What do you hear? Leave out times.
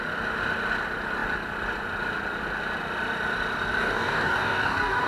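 Go-kart engine running at speed, heard from a camera mounted on the kart, its pitch slowly rising and falling as the driver accelerates and lifts through the corners.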